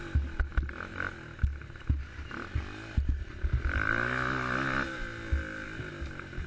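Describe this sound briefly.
Youth quad (ATV) engine running, with the revs rising and falling over and over as it rides a rough dirt trail.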